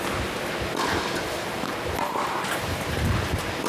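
Tennis ball struck by racquets and bouncing during a rally on an indoor hard court: a few sharp pops spaced one to two seconds apart, the loudest about two seconds in.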